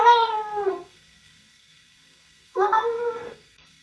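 Cat yowling: two long, drawn-out calls. The first lasts about a second and slides down in pitch at its end. The second, a little shorter, comes about three-quarters of the way through.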